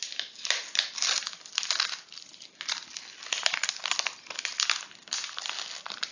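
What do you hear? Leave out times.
Plastic wrapper and inner foil of a Cadbury Dairy Milk bar crinkling as it is torn open by hand, a rapid, irregular run of sharp crackles.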